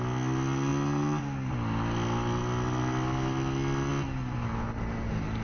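Honda CG 125's single-cylinder four-stroke engine accelerating through the gears while riding. The revs climb, drop sharply at a shift about one and a half seconds in, climb again, and drop at a second shift about four seconds in, then hold steady.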